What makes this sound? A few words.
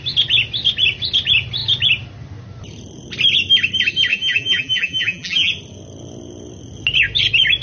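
bulbul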